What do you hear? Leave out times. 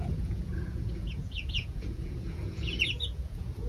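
Young Black Jersey Giant chicks, 24 days old, peeping faintly.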